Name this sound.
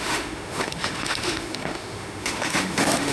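camera handling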